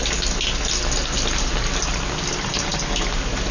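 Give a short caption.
Egg-and-breadcrumb-coated bread slices deep-frying in hot oil in a kadai.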